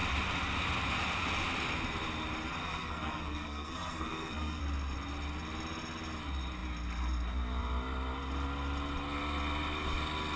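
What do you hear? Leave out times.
Kreidler two-stroke moped engine under way.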